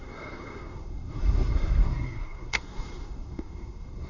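A man breathing hard close to the microphone, two long breaths, winded from running after fish. A single sharp click about two and a half seconds in.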